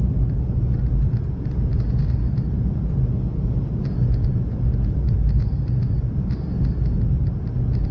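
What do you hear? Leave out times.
Steady low rumble of a McDonnell Douglas MD-88 airliner in operation, its rear-mounted Pratt & Whitney JT8D turbofans and the rushing air heard from inside the cabin, holding an even level throughout.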